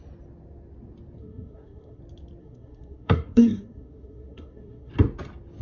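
Wooden wire soap cutter slicing a soap loaf: sharp clicks and knocks of the cutter's frame and arm, two close together about three seconds in and two more about two seconds later.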